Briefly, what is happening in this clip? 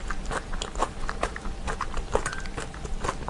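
Close-miked chewing and biting of spicy braised chicken.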